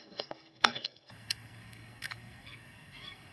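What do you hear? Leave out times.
The ringing tail of a rimfire rifle shot.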